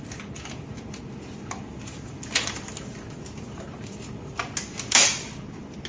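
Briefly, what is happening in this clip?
Plastic CRRT tubing lines and clamps being handled and clipped into place on the front of the machine: a handful of sharp plastic clicks and clatters spread through.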